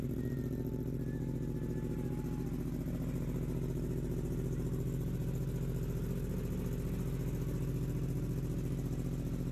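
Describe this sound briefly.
2015 Yamaha YZF-R1M's crossplane inline-four started on the button.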